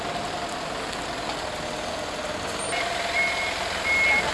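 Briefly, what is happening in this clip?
A bus engine running as the bus manoeuvres.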